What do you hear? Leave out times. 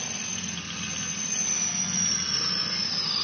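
RC car's motor and drivetrain whining at a steady high pitch as the wheels spin in place on a board in a burnout.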